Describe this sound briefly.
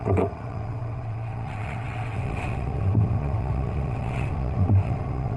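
A spatula stirring food in a frying pan, knocking against the pan a few times, over a steady low hum.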